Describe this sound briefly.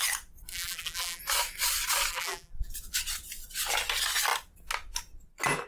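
A toy lightsaber hilt being taken apart by hand: its threaded metal and plastic sections scrape as they are unscrewed, with runs of quick clicks and a few knocks as the parts are handled and set down.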